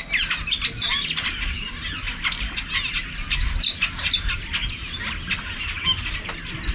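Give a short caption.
A dense chorus of many wild birds chirping, whistling and calling over one another without a break, with a low rumble underneath.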